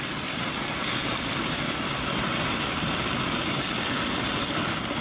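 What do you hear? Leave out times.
Thick hamburger patties sizzling over open flames on a grill, with a steady hiss as fat drips and flares up in the fire. A few short crackles come through now and then.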